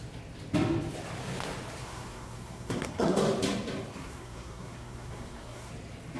Houliao Elementary School, Fangyuan Township - In the kitchen
The wind and the sound of plastic sheeting, Kitchen sounds, Zoom H6